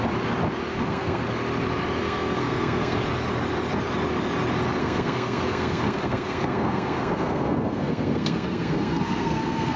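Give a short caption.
Go-kart engine heard onboard at racing speed.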